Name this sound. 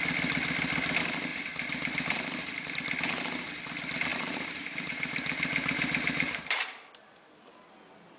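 motorcycle exhaust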